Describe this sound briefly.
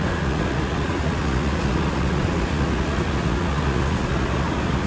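Tractor-driven straw bedding blower running steadily, its engine and fan blowing chopped straw over the cows' bedding.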